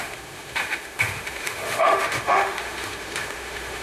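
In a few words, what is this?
dog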